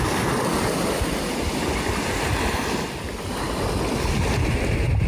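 Small waves lapping and washing onto a sandy lake shore, with wind rumbling on the microphone.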